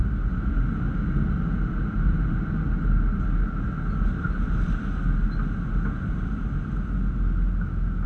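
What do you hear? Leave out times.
Toyota Land Cruiser FZJ80, with its 4.5-litre straight-six, driving slowly along a rough dirt trail.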